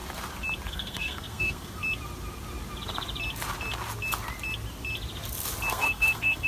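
Park Safe rear parking sensor sounder beeping: short high beeps a few per second, quickening to a rapid run of beeps near the end as an obstacle comes closer to the rear bumper sensors.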